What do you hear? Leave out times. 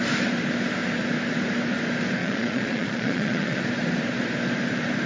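Steady low mechanical hum over an even hiss, with a couple of faint sharp ticks.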